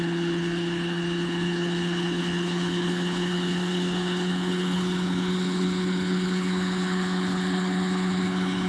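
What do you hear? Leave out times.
Radio-controlled scale Bell 212 helicopter's engine and rotor spinning up on the ground for lift-off. A steady drone whose pitch rises slowly.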